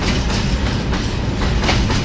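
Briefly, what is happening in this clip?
Long freight train of open-top wagons rolling past close by. The wheels clatter over the rail joints in a steady stream of clicks over a continuous rumble.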